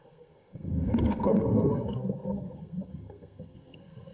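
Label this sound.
scuba regulator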